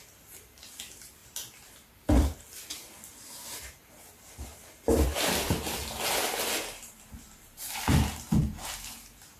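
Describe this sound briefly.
Handling sounds of a pair of slide sandals over a tissue-lined shoe box.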